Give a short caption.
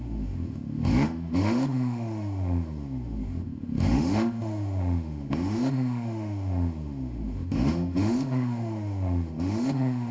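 Honda Civic RS Turbo's 1.5-litre turbocharged four-cylinder free-revved over and over through an aftermarket quad-tip exhaust.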